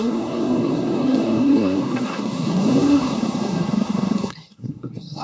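A motor vehicle engine running with a steady drone, its pitch rising twice as it is revved, with one sharp click about half a second in. The engine sound cuts off abruptly about four and a half seconds in.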